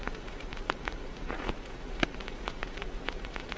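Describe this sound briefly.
Vinyl record surface noise from a record player: steady hiss with many sharp clicks and pops falling at irregular moments, over a faint low hum.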